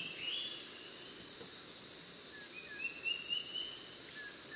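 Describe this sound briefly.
Forest ambience.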